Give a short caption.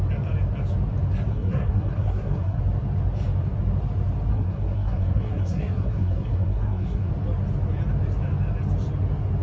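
Steady low running rumble of a train heard from inside the driver's cab, with scattered light clicks and knocks from the wheels and track.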